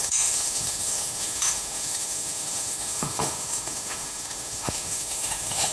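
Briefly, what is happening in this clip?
Wet ground onion-tomato masala paste dropped into hot oil with mustard seeds and cumin in an aluminium pot.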